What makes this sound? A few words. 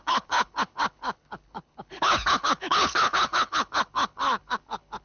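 laughter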